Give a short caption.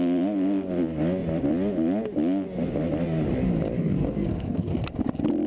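Honda 250 motocross bike engine revving hard and easing off again and again as it is ridden over sandy terrain.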